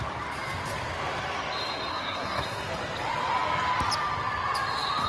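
Volleyball being played on a gym court: the ball is struck and bounces, and sneakers squeak on the floor, over a steady hum of spectators' chatter.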